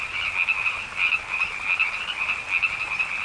Nichols Canyon Rd, Los Angeles, CA, USA - Frogs in Spring
Quiet evening in the Hollywood Hills... aside from the frogs. Tried a few different mic techniques. Binaural turned out the best.